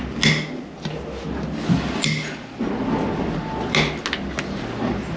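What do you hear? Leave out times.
A farrier's metal hand tool clinking against the steel horseshoe on a horse's hoof.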